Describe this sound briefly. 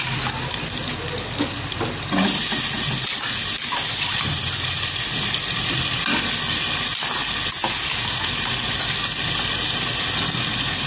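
Boiled white chickpeas being stirred with a metal ladle into frying masala in a metal pot: a steady sizzle with scattered scrapes and knocks of the ladle on the pot.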